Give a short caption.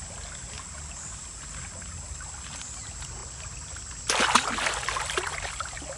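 Water splashing as a person wades and works with their hands in a shallow stream, in two louder bouts.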